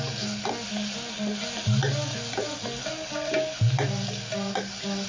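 Wooden spatula stirring and scraping onions and ground green masala frying in oil in a stainless steel pressure cooker, with a light sizzle and scattered clicks of the spatula against the pot. A soft low note pattern repeats underneath about every two seconds.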